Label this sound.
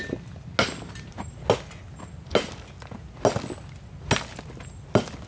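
hoe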